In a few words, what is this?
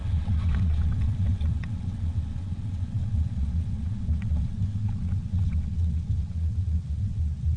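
car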